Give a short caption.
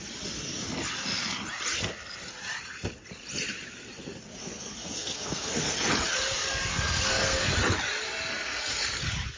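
Two Arrma Kraton RC trucks, with TP Power brushless motors and Hobbywing Max6 speed controllers, whining as they are throttled up and down, the pitch rising and falling in sweeps over a rumble of tyres on grass. A few sharp knocks cut in.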